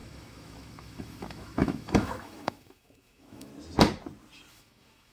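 Bosch dishwasher door opened mid-cycle with a couple of sharp clunks and a click from the latch, the steady wash noise inside cutting out, then the door shut with a single loud clunk about three and a half seconds in.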